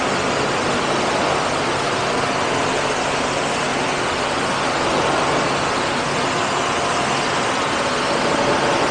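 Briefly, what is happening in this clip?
Pressure washer running steadily, its pump motor humming under the hiss of the water jet as it rinses a car door panel.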